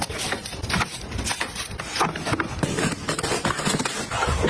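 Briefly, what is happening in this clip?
Plastic snack packets and wrappers crinkling and rustling as they are handled and packed into storage, with scrapes and light taps throughout.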